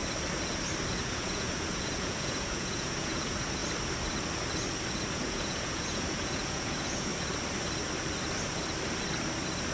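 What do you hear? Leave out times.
Night chorus of crickets: a steady, high-pitched ringing that never lets up, over an even hiss.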